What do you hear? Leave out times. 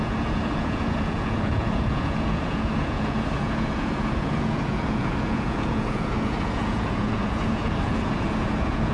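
Road traffic at a junction: a steady wash of vehicle noise.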